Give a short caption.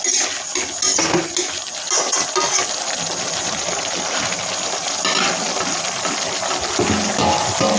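Metal spatula stirring and scraping pigeon meat in a metal wok over a steady frying sizzle.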